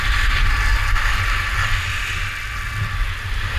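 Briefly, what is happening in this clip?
Skis sliding and scraping over packed snow on a downhill run, with wind buffeting the microphone in a low rumble.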